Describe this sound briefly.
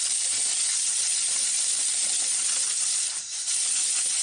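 Compressed air from an air compressor's blow gun hissing loudly in long blasts as it blows dust out of an old PC case.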